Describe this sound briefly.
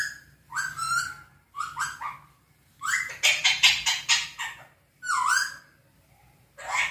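Alexandrine parakeet giving a run of harsh squawks and chattering calls, several sliding up or down in pitch.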